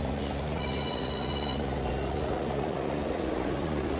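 Airbus A320's jet engines running at taxi power: a steady low rumble with a hum.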